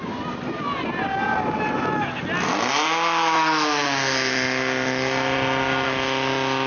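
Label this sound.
fire pump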